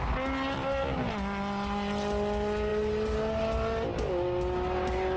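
Ferrari 360 Challenge Stradale's V8 running hard at high revs. Its pitch climbs slowly under acceleration and drops sharply twice, at upshifts about half a second in and about three and a half seconds in.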